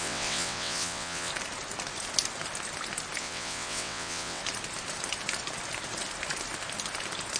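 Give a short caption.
Steady rain falling into a shallow puddle and onto wet grass, with many separate drop splashes ticking over a continuous hiss.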